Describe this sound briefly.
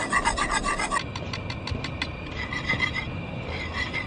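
A wire whisk beating cake batter in a stainless steel skillet, the wires scraping and rasping against the metal in bursts of quick strokes with short pauses between them.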